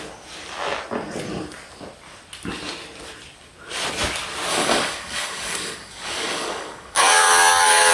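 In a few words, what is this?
pet clippers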